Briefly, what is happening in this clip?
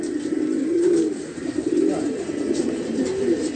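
Racing pigeons cooing, many low coos overlapping without a break.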